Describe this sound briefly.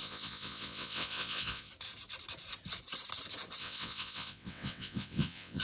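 Rapid scratchy strokes of a Stampin' Blends colour-lifter pen's bullet tip scribbling over cardstock, blending and lightening alcohol-marker colour. The strokes come in three quick runs with short, sparser pauses between.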